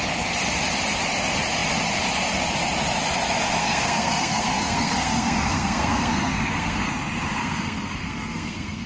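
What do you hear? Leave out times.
Parabat Express passenger coaches running past on the track: a steady, loud noise of steel wheels on rail.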